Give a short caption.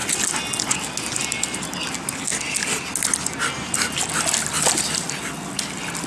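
A dog making faint whining sounds, with scattered sharp clicks throughout.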